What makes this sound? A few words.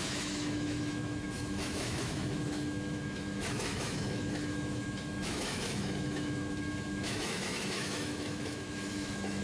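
freight train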